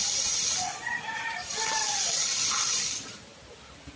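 A person exhaling a large cloud of e-cigarette vapour after a hit on a vape mod: a faint, steady breathy hiss that fades out about three seconds in.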